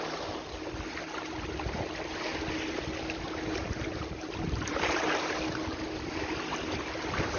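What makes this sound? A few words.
water waves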